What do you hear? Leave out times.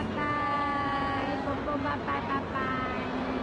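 Gondolier singing.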